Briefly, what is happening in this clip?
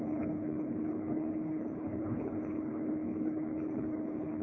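Car engine and road noise while driving.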